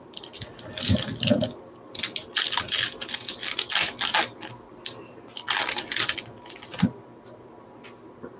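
Foil trading-card pack wrapper being torn open and crinkled by hand: bursts of crackly rustling and clicks over several seconds that stop near the end.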